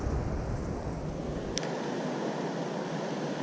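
Steady rush of churning water below a dam mixed with wind buffeting the microphone, with a single sharp click about one and a half seconds in.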